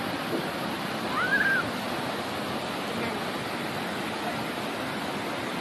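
Steady rushing of a large waterfall and its rocky cascades, Kegon Falls. About one and a half seconds in, a single short high call rises and falls over it.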